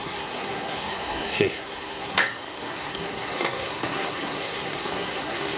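Metal serving spoon stirring steamed biryani rice in an aluminium pot, knocking against the pot a few times with short sharp clinks, about a second apart, over a steady background hiss.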